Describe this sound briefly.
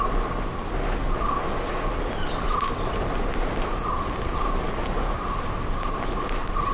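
Early-morning tropical forest ambience.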